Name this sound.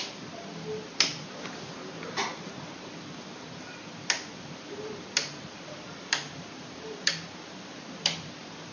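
relay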